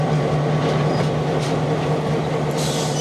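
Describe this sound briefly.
Diesel locomotive rolling slowly past close by, its engine running with a steady low drone over the rumble of the wheels on the rails, fading gradually as it moves away.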